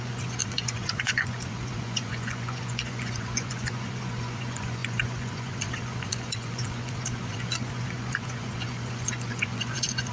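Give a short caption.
Cat crunching dry kibble from a bowl: faint, scattered crunches and clicks.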